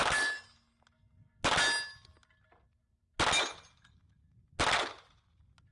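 Four 9 mm pistol shots from a Walther PPQ Navy SD, fired slowly about one and a half seconds apart, each sharp crack followed by a brief ringing tail. They are the last rounds of the magazine.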